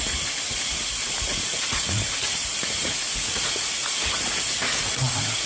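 Steady hiss of rushing water from a nearby waterfall and its stream. A few faint knocks sound about one and a half seconds in and again near the end.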